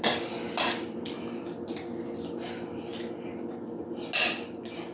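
Metal spoon scraping and clinking against a plate of rice while mixing in seasoned salt: a few scattered clinks, the loudest about four seconds in, over a steady low hum.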